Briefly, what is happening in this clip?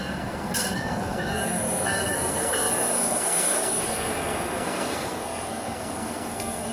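PL42AC-hauled NJ Transit passenger train pulling into the station and braking to a stop.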